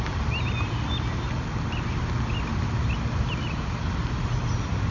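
Short, scattered bird chirps over a low, steady rumble.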